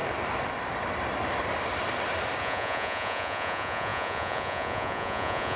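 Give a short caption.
Jet engines of two BAE Hawk T2 trainers running at power while lined up on the runway.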